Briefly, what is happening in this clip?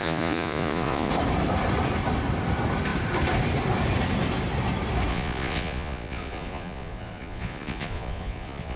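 Ganz-MÁVAG D1 diesel multiple unit passing close by, its wheels clattering over the rail joints.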